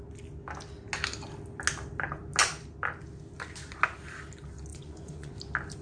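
Metal spoon stirring raw chicken pieces in thick curd and spice powders in a bowl: irregular wet squelches and sharp clicks as the marinade is mixed, over a steady low hum.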